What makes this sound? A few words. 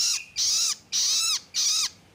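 shrike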